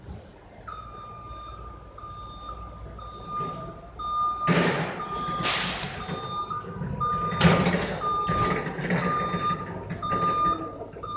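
Electric reach truck's travel alarm beeping in a steady series, about two beeps a second, starting about half a second in, over the low hum of the truck's drive. Two louder rushes of noise come from the moving truck about four and a half and seven and a half seconds in.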